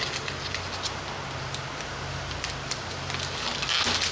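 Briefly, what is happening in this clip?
Adhesive vinyl film being peeled away from around a car's grille emblem: faint, scattered crackles and ticks.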